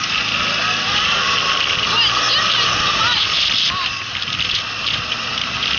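Quad bike (ATV) engine running as it is ridden along a rough dirt track, with people's voices over it.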